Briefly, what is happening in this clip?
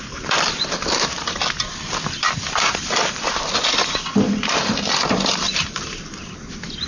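Garden hoe and shovel digging into stony soil.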